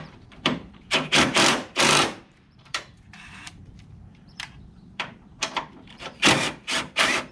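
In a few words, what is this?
impact driver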